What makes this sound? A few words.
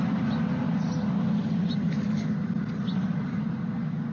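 engine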